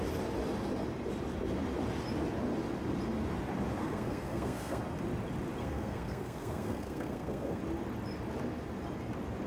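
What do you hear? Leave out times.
Loaded coal train of open hopper cars rolling steadily past at close range, its wheels rumbling and clattering on the rails.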